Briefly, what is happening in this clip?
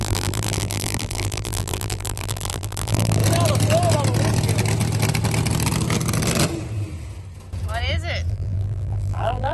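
Car engines running under voices.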